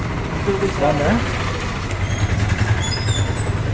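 Steady low rumble of street traffic and idling engines, with a faint voice in the background about a second in and a few short, high chirps in the second half.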